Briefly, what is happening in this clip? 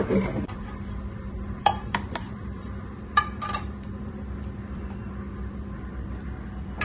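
Kitchen clatter: a spatula scraping and clinking against a frying pan, a series of irregular sharp metal clinks over a steady low hum.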